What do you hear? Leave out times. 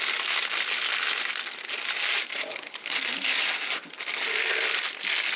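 Clear plastic bag crinkling and rustling as hands work it around a bicycle handlebar grip, with a few sharper crackles.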